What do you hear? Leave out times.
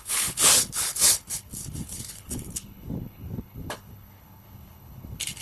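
A hand rasp scraping and shaving rigid urethane foam in quick back-and-forth strokes.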